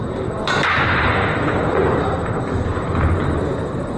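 Pool shot: the cue tip strikes the cue ball with a sharp crack about two-thirds of a second in, followed by a quick second click and a ringing tail. About two seconds in comes another, lighter click of a ball striking a ball or a cushion.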